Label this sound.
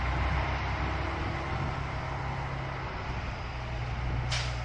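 truck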